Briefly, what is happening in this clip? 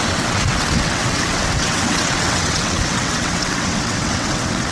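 Sea surf breaking and washing over low rocks along the shore.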